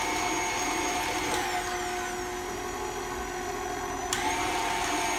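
KitchenAid tilt-head stand mixer running steadily with its electric motor whining as it beats a wet batter in the steel bowl. About four seconds in, a click from the speed lever and the motor's pitch steps up slightly.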